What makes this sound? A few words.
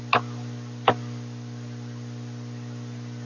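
computer mouse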